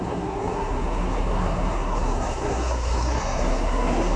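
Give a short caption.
City bus engine idling with a steady hum.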